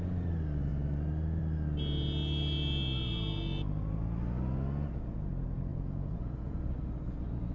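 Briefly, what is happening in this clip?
Honda CBR650R's inline-four engine pulling away and riding on, the revs rising and falling through gear changes.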